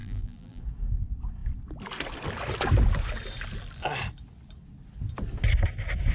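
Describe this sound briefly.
Water sloshing and splashing around a fishing kayak over a constant low rumble.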